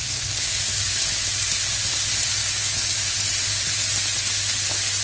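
Chopped onion and garlic sizzling steadily in hot olive oil in a nonstick frying pan, just added so they soften slowly over moderate heat. A low steady hum runs underneath.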